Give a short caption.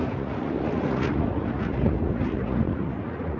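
A military jet flying past.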